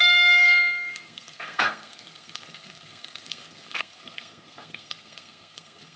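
Tadka of garlic, chopped green chillies and cumin seeds sizzling and crackling in hot ghee in a pan, with scattered sharp pops. At the very start a loud pitched tone rings for about a second and fades.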